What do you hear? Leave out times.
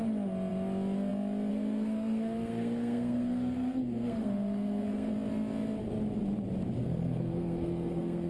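A race car's engine heard from inside its stripped, roll-caged cabin, driven hard around a circuit: the revs climb and fall again and again, dipping sharply several times as it lifts off and picks up again through the corners, and running steadier on the straights.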